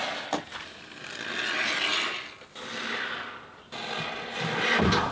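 Can of Great Stuff Gaps & Cracks expanding spray foam hissing out through its applicator straw in several drawn-out squirts, as the can is emptied into gaps. A sharp knock about half a second in and a louder thump near the end.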